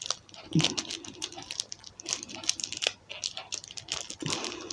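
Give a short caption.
Fingers picking and pulling at a small plastic wrapper, making quiet, intermittent crinkling with faint clicks and small tearing sounds, a struggle to get it open by hand without scissors.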